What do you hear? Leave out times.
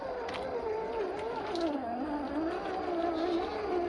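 Electric motor and gears of a 1/12-scale RC off-road truck whining as it crawls through mud and water.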